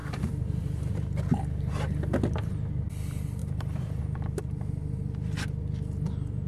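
Boat's outboard motor idling steadily, with scattered knocks and clatter from a catfish and gear being handled in the boat.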